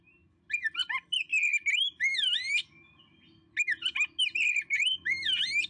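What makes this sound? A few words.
magpie-robin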